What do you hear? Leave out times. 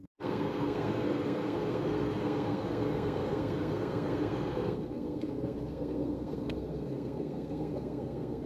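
Kettle heating water to the boil, a steady noise.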